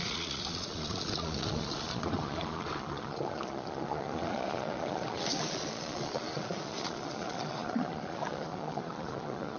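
Wind on the microphone and small waves lapping at the bank, with two stronger gusts of hiss and a few light clicks.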